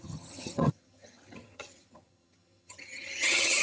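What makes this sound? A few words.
power tools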